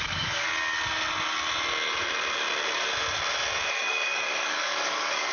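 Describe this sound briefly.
Power saw cutting through a cast plaster tile.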